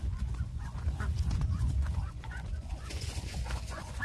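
Domestic fowl clucking faintly over the low rumble and scattered clicks of footsteps and handling on a dirt path, with a few short calls near the end.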